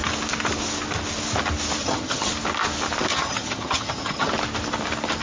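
Two saddled horses walking on gravel, their hooves giving irregular sharp steps about twice a second, one louder near the middle. A faint steady hum runs underneath.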